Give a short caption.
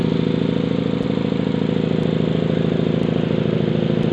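Tanabe HC-277A marine main air compressor, a reciprocating piston compressor driven by an electric motor, running steadily on a test run: a loud, even mechanical hum and clatter at a constant pitch.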